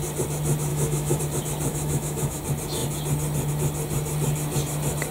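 Eraser rubbing pencil lines off sketchbook paper in faint strokes, growing louder near the end.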